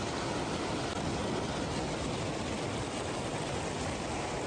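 Muddy floodwater rushing through a breach in an earthen bank, a loud, steady rushing.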